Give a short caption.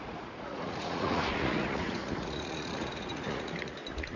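Sea surf washing against the rocks with wind on the microphone, swelling and easing, and the clicking of a Shimano Stella 8000 spinning reel.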